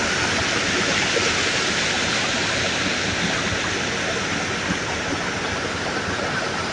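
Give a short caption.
A rocky forest stream rushing steadily over and between stones.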